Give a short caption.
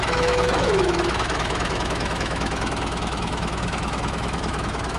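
Two short vehicle-horn toots.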